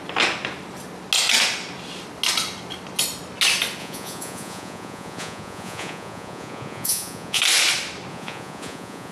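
A plate set down on a table, then a knife and fork clinking and scraping against the plate in a run of sharp strokes, with a last loud pair about three-quarters of the way through.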